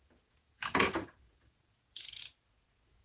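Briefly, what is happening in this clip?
Hands working on a scooter's plastic speedometer housing and its parts: scattered clicks, knocks and scrapes at an uneven pace.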